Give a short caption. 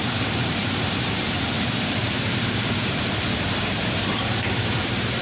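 A few sharp metal clinks as a brake rotor is handled on the wheel studs of a car's front hub.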